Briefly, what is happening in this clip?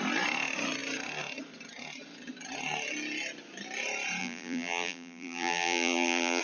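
Mini dirt bike's small engine revving and easing off again and again as it is ridden over dirt.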